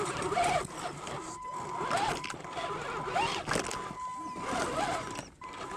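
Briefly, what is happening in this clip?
Radio-controlled Traxxas TXT truck heard from on board as it crawls over rocks and driftwood: drivetrain whine that rises and falls.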